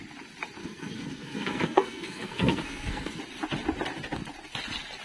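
A metal wheelbarrow loaded with oil palm fruit bunches is pushed over grass, with footsteps: irregular rustling and light knocks and rattles as it rolls.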